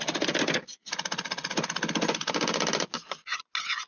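Weber Deluxe chef's knife rapidly chopping parsley on a wooden cutting board: a fast, even run of blade knocks, a brief pause just under a second in, then more chopping, slowing to a few separate knocks near the end.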